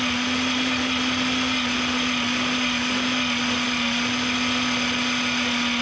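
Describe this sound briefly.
Vevor BRM-35 magnetic drill's motor running under load as an annular cutter bores through half-inch steel plate: a steady hum with a whine above it, settling slightly lower in pitch as the cutter bites.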